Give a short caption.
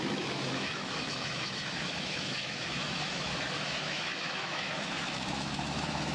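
Propeller-driven aircraft engines running loudly and steadily.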